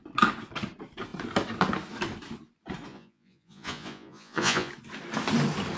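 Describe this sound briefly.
Cardboard packaging being handled and opened: scattered clicks, taps and knocks from the box and its flaps.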